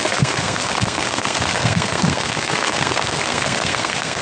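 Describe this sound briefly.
Steady patter of rain falling on pond water.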